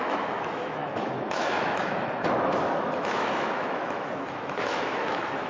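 Ice hockey rink sounds: a steady hiss, with several sharp knocks and thuds as sticks and pucks strike the ice, the boards and the net.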